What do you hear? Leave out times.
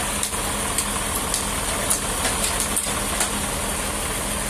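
Sawmill machinery running steadily: a loud, even drone with a constant low hum.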